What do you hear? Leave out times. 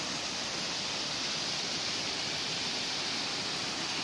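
Swollen, muddy river water rushing over rocks through rapids and a waterfall, a steady loud rush of water.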